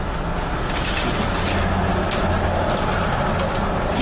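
A small kindling fire burning quietly, with a few faint crackles about two and a half and three seconds in, over a low steady hum.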